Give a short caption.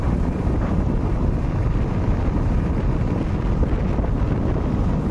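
Motorcycle running at road speed, heard from on the bike, with wind buffeting the microphone. The sound is a loud, steady rush.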